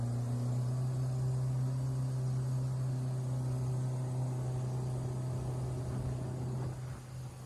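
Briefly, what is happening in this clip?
Jet boat's Ford/Kodiak 2.4-litre inline-four engine driving a Hamilton 751 water jet, running under way with water rushing past the hull.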